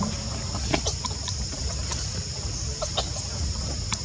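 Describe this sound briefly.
Steady, high-pitched drone of insects.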